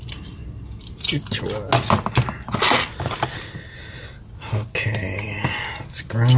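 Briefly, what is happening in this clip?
Small plastic electrical box and its wires being handled and pushed into place: scattered clicks and rustles.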